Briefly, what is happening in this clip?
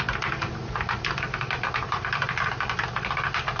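Continuous fast typing on a Keychron K8 tenkeyless mechanical keyboard: a dense run of key clicks, broken by a few short pauses.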